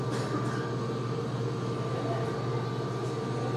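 Excavator's diesel engine running steadily, with a faint steady high tone above it, while the grab attachment is eased slowly into position.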